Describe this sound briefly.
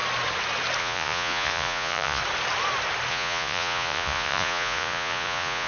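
Steady rush of wind and water, with the low drone of a small lobster boat's engine underneath.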